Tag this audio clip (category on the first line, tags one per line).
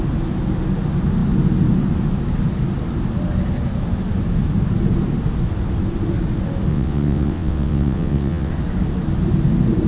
Soundscapes > Nature
soundscape
nature
alice-holt-forest
natural-soundscape
weather-data
phenological-recording
artistic-intervention
field-recording
sound-installation
data-to-sound
modified-soundscape
raspberry-pi
Dendrophone